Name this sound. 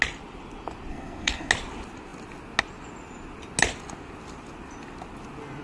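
stone breaking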